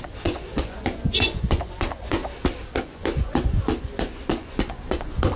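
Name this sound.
head massage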